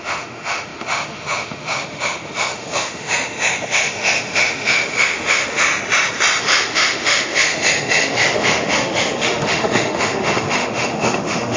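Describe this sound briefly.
Steady steam-style chuffs from a battery-powered, radio-controlled 16 mm scale model 0-6-0 tank locomotive pulling away with a goods train, the beats quickening and growing louder.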